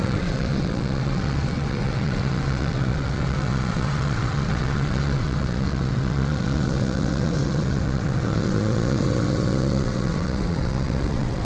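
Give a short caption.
Kawasaki Z650's parallel-twin engine running while riding.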